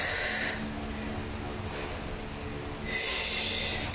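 Two short, quiet breaths from a woman exercising, about three seconds apart: breathing with the effort of bodyweight squats.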